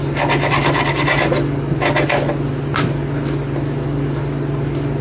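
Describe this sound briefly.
Knife sawing through thick-cut bacon on a cutting board: runs of quick, scratchy strokes.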